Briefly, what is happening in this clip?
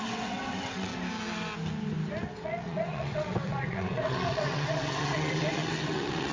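Pure stock race cars' engines running together as the pack laps a short oval track, with several engine notes overlapping and shifting.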